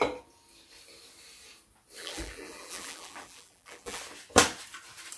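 Kitchen paper towel roll being handled: a couple of quick knocks at the start, then paper rustling as a sheet is unrolled, and one sharp rip near the end as the sheet is torn off.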